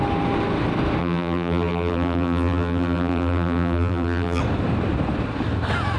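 Motorcycle being ridden at road speed: the engine running steadily under a dense rush of wind and road noise.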